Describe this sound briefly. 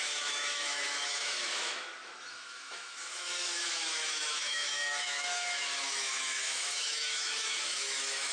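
Handheld power grinder working stainless steel sheet: a steady abrasive hiss with a motor whine that wavers in pitch as the load changes.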